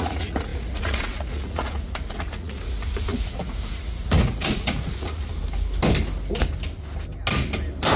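A handful of sharp knocks and clunks, the loudest about halfway through, as the overhead emergency-equipment compartment of a school bus is opened and the warning triangles inside are handled. A steady low hum runs underneath.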